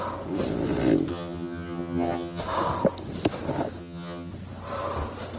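A woman breathing hard through her exertion, with short irregular exhaled puffs. Two sharp clicks come a little over two and a half seconds in.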